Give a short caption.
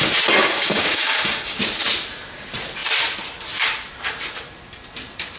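A steel tape measure pulled out along a length of wooden crown molding, its blade scraping over the wood, with a few sharp clicks and knocks as the tape and molding are handled.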